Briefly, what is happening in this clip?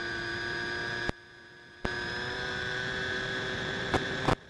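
Whine of a Bixler 2's AXI 2212 electric motor and propeller heard from the plane's onboard camera in flight.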